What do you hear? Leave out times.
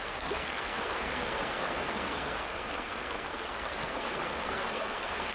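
Steady rain falling: an even rushing hiss with a few faint drop ticks.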